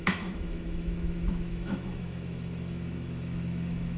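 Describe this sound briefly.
A steady low machine hum, like a fan or appliance running.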